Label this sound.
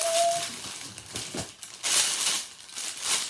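plastic bag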